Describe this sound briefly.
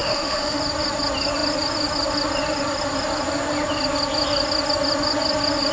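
Honeybees buzzing: a steady, even drone of wingbeats.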